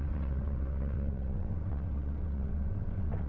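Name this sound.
truck engine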